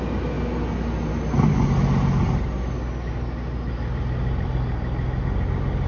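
Peterbilt semi truck's diesel engine running as the truck pulls a trailer slowly across the lot, a steady low rumble that swells louder for about a second around one and a half seconds in.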